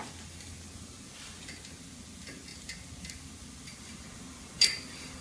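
Scattered light metallic clicks and taps from hand tools working the pinch-roller spacing adjusters of a Glass Master duct-board grooving machine, with one sharper click that rings briefly about four and a half seconds in. A low steady hum lies underneath.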